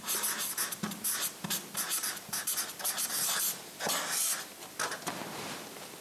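Felt-tip marker writing on flip chart paper: a quick run of short, faint scratching strokes as a word is written out by hand, stopping about five seconds in.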